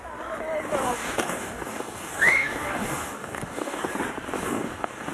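Irregular crunching and scraping in packed snow, with a child's short high squeal about two seconds in and children's voices in the background.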